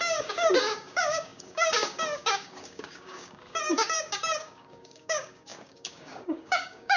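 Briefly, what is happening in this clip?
Squeaky dog toy being chewed and shaken by an English mastiff puppy.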